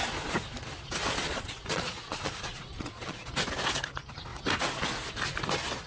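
Plastic bags and loose papers crinkling and rustling as a hand rummages through a pile of household rubbish, in irregular crackles and short rustles.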